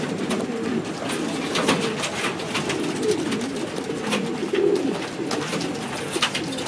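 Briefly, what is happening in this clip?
Several young racing homing pigeons cooing, low rolling coos overlapping one after another throughout, with scattered sharp clicks and taps among them.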